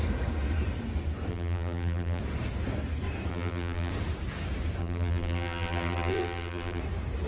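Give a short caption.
Covered hopper cars of a freight train rolling past close by: a steady low rumble of steel wheels on rail, with clicks as the wheels pass over rail joints.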